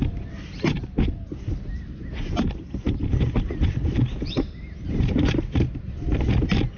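Footsteps crunching and scuffing on dry, stony ground and twigs at an uneven pace, with a few louder crunches, over a low steady rumble.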